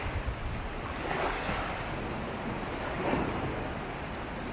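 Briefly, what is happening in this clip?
Sea waves breaking and washing up on a beach.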